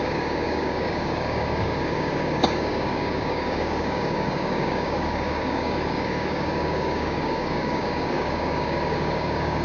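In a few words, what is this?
motor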